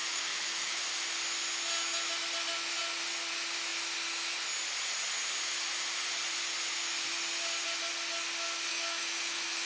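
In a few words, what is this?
router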